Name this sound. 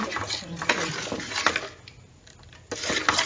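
spoon stirring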